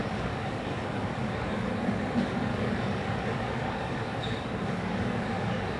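Steady rumbling hum of commercial kitchen ventilation running over a grill, with a light click about two seconds in.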